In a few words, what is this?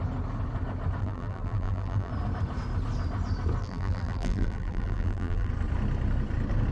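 outboard motor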